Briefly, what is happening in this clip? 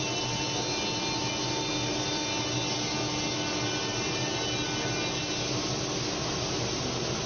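SCM Morbidelli CX 100 CNC machining centre running steadily: a dense whirring with several steady whining tones.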